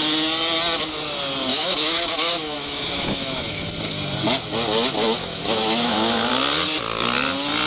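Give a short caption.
KTM 125 two-stroke motocross bike's engine, heard from a camera on the bike, revving up through the gears and dropping off again and again as it is ridden around the track, over a steady rushing noise.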